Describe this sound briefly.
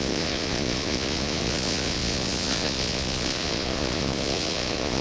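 Diesel freight train passing close by.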